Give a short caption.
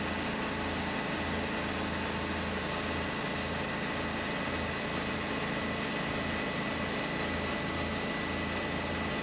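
Motorboat engine running steadily under way at speed, with the rush of water from the hull and wake.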